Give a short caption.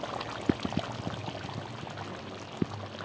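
Chicken curry simmering in a steel kadai.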